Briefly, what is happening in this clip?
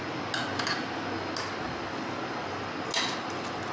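Metal fork clicking and clinking against an electric sandwich maker's plates as cooked puffs are lifted out: scattered light clicks.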